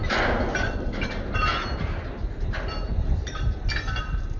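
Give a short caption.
Steel lattice transmission tower toppling: a run of metallic clinks and creaks.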